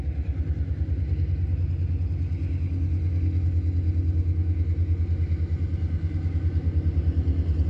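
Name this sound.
engine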